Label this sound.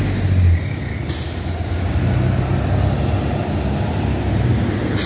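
bus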